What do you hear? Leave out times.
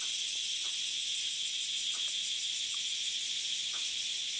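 Loud, steady high-pitched buzzing chorus of forest insects, typical of tropical cicadas.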